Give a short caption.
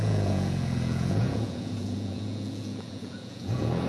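A four-wheel-drive vehicle's engine labouring in low gear over a rutted mud track. It runs steadily and revs up and down several times, with a few short knocks from the vehicle.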